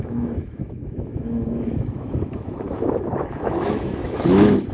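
Ford Ranger prerunner's engine running as the truck charges the jump, over wind buffeting the microphone. The engine note swells and swings up and down in pitch about four and a half seconds in as the truck leaves the ground, the loudest moment.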